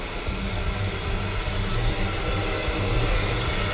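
Hot water pouring steadily from a bathtub's waterfall spout into a full tub, an even rushing with a low hum beneath it, growing slightly louder.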